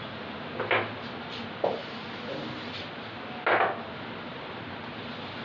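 Blackboard being wiped with a duster and drawn on with chalk: three short scrapes or knocks, the last and loudest a little over three seconds in.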